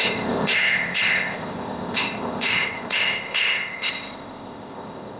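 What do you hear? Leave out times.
Hammer blows on copper sheet over a steel anvil.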